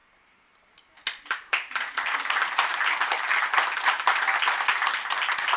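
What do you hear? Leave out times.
Audience applauding.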